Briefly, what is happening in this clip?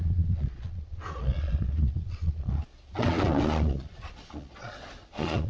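Hammer blows nailing wooden roof sheathing boards, coming in irregular bursts of strikes.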